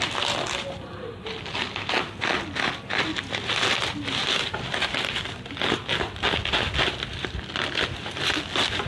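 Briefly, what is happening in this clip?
Bubble wrap and plastic packing crinkling and crackling as they are pulled off by hand in quick, irregular handfuls.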